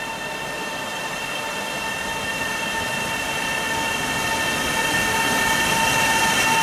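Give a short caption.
Arlanda Express electric train passing slowly through a station. Its rolling noise.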